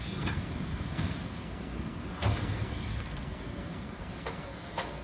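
High-speed plastic injection molding machine running in production, a steady low mechanical rumble broken by several sharp clacks, the loudest a little before halfway, and a brief high hiss near the start.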